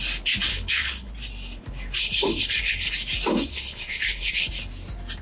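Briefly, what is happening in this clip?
Fine 320-grit sandpaper, wetted with WD-40, rubbed back and forth by hand over a lightly rusted steel driveshaft yoke to polish off the rust.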